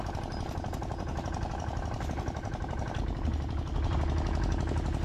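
A small engine running steadily with a fast, even pulse; its low hum grows louder about three seconds in.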